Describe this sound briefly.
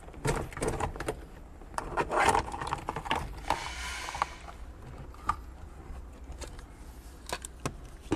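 Plastic center-console trim around the gear shifter of a 2018 Perodua Myvi being pried and worked loose by hand: irregular clicks, knocks and scrapes of the panel and its clips.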